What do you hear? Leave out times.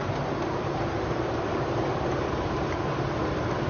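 An electric locomotive approaching at a distance.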